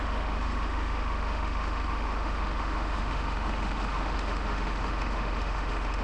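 Engine of a masonry block forklift running steadily as its boom lifts a stuck snow plow truck out of a ditch, with a constant low hum.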